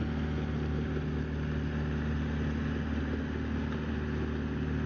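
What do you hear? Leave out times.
Doosan DX55 mini excavator's diesel engine running steadily under working load, a continuous low engine note.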